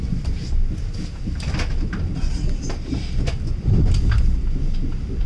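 Moving passenger train heard from inside the carriage: a steady low rumble of wheels on rails with scattered clicks and rattles, and a heavier thump about three and a half seconds in.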